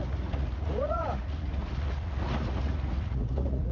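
Wind buffeting the microphone with a heavy, steady low rumble, and one short vocal call about a second in.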